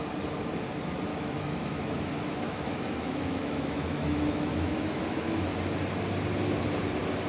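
Steady running noise heard inside an MTR M-Train subway car on the move: a broad rumble from wheels and track, with a low hum underneath.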